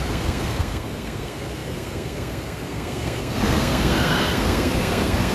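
Steady rushing of a rocky mountain stream, an even hiss of water, stepping up in loudness about three seconds in.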